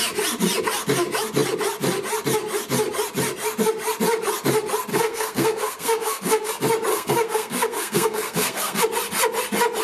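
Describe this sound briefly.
Japanese pull saw crosscutting a board, fast, even full-length strokes rasping through the wood.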